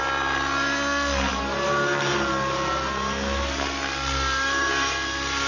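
Glow-fuel (nitro) engine and rotor of an XLPower Specter 700 Nitro RC helicopter running hard in flight, its pitch dipping and rising as the helicopter manoeuvres past.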